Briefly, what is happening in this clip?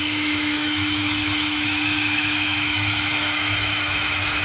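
Two 4.5 kW air-cooled spindles of a double-head CNC router running together while their bits engrave, a steady high-pitched whine over a rushing hiss.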